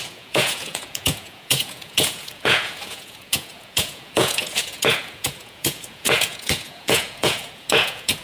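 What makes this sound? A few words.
machete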